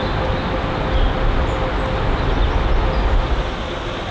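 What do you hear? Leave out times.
A steady rushing noise of outdoor ambience, even and without rhythm.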